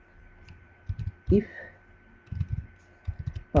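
Computer keyboard typing: a short burst of key clicks about a second in, then a longer run of keystrokes from about two and a half seconds in.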